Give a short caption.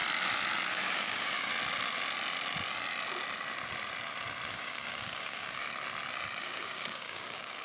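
Several kids' bicycles with baseball cards clipped against the spokes and toy exhaust pipes fitted. As the bikes ride off.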